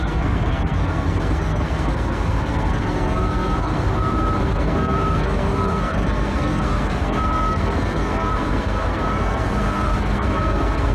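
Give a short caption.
Steady rumble of city traffic.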